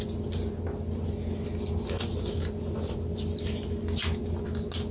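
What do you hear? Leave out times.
Origami paper being folded and creased by hand on a wooden table: faint, irregular rustles and crackles of the paper as it is handled and pressed flat, over a low steady hum.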